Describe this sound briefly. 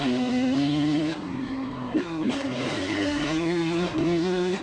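Off-road vehicle engine being ridden, its pitch rising and falling over and over as the throttle opens and closes.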